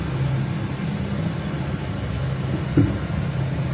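Steady low mechanical hum with an even hiss, like a motor or fan running, and one short click about three seconds in.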